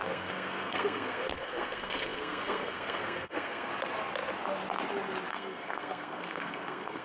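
Indistinct voices in the background, with scattered sharp clicks and knocks, the loudest a little over a second in.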